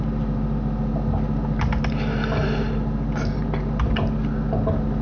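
Computer keyboard keys tapped a few times in quick, scattered clicks from about two seconds in, over a steady low hum.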